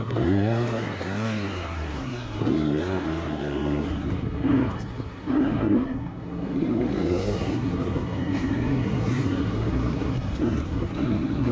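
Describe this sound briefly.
Dirt bike engine being ridden, revving up and dropping back again and again.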